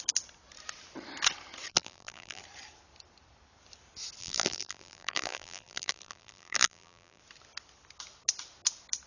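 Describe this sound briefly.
Footsteps crunching and rustling through dry leaves and undergrowth on a woodland floor, broken by many sharp cracks.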